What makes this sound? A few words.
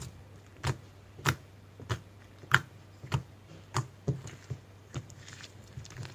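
dough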